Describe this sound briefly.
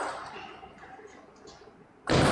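Table tennis ball clicking off rackets and the table in a series of sharp pings during a rally.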